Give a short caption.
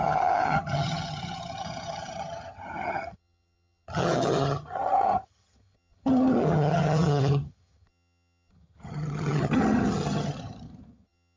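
A series of tiger roars, edited together with sudden cuts and brief silent gaps.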